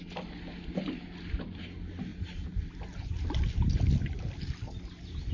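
Wind buffeting the microphone in gusts, loudest about three and a half seconds in, over a steady low hum. Light scattered clicks come from a baitcasting reel retrieving a topwater popper.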